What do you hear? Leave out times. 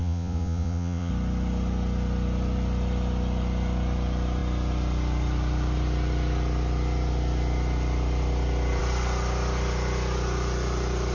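Ridgid 6800-watt portable generator with its Yamaha engine running at steady speed under load, powering the inverter and charging the battery bank.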